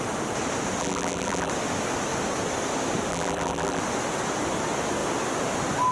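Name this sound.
stream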